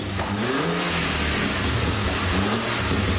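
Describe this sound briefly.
VW Golf 5 GTI's 2.0 TFSI turbocharged four-cylinder engine, heard through a Milltek exhaust.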